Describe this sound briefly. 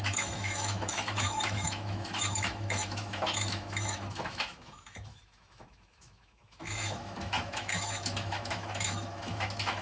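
Miele WS 5405 front-loading washing machine tumbling its drum in the main wash: a steady motor hum with many small clicks and clinks from the load.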